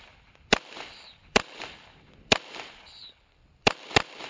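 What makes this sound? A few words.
pistol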